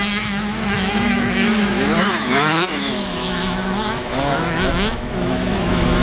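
Several motocross bikes riding a dirt track, their engines revving up and down as they accelerate and back off, the overlapping notes rising and falling with a sharp rev up and down about one and a half to two and a half seconds in, over a steadier low engine note.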